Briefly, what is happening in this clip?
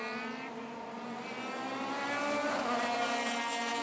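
Several sports-prototype race cars (CN class) running at racing speed, their overlapping engine notes rising and falling in pitch as they pass, with the level swelling and fading with each pass.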